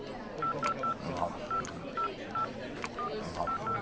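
Mobile phone keypad beeps: short tones all on one pitch, about ten of them at an uneven typing pace, over faint background murmur of voices.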